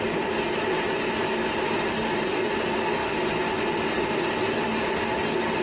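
Cooling fans of a Cisco Catalyst 3750G network switch running fast at start-up, a steady whir with a faint hum under it. This is the high fan speed just after power-on, before the switch quiets down.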